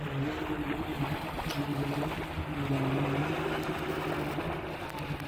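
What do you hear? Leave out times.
Komatsu PC200 excavator's diesel engine running with a steady low drone as the machine sits sunk in broken ice and water, under a continuous rushing noise of wind and water.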